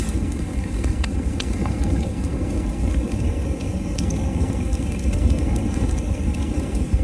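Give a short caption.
Wood campfire burning, crackling with many small pops and snaps.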